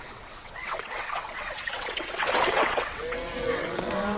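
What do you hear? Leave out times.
Cattle mooing.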